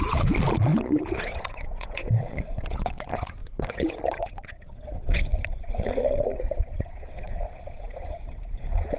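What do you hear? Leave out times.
Irregular sloshing and gurgling water with sharp knocks.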